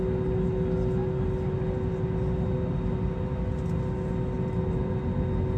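Steady cabin noise inside an Airbus A320neo airliner: a continuous low rumble with a steady hum of engines and air system.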